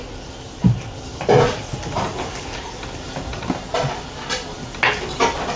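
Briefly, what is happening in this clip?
Trading-card pack and cards handled on a table: a plastic foil pack wrapper crinkling and cards and packs set down, in a string of irregular knocks and rustles.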